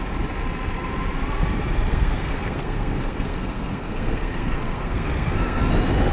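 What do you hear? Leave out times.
Traxxas X-Maxx RC monster truck's brushless electric motor and gears whining, the pitch rising and falling with the throttle, over a heavy rumble of tyres on gravel and wind buffeting the onboard microphone.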